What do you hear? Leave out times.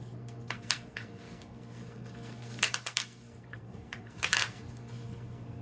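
Bubble wrap popping as a tube is rolled and pressed over the sheet.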